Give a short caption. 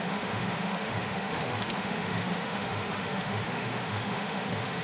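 Steady background noise: a low hum under an even hiss.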